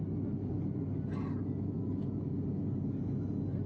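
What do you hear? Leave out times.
Steady cabin drone of a turboprop airliner's engines and propellers in cruise, a deep even rumble heard from a window seat.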